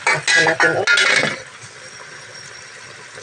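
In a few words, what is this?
pot lid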